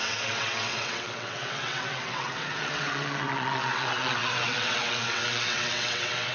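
Go-kart engines running on a track, a loud, steady drone whose pitch rises and falls as the karts accelerate and ease off.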